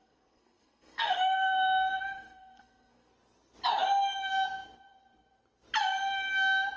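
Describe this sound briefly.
Black-and-white ruffed lemur calling.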